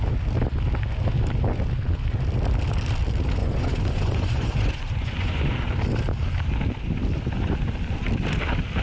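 Wind buffeting an action camera's microphone as a mountain bike rolls fast down a dirt trail, a heavy steady rumble with frequent small rattles and knocks from the bike over the rough ground.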